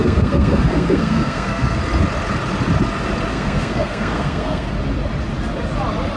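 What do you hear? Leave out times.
A fire engine's diesel engine running at idle, a steady low rumble, under indistinct voices of people around it.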